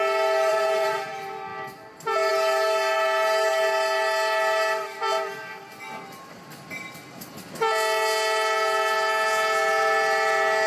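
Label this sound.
train horn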